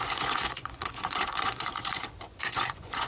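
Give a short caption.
Hands rummaging through plastic makeup cases and brushes.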